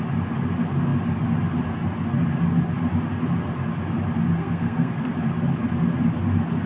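A steady low rumbling hum that stays even throughout, with no speech.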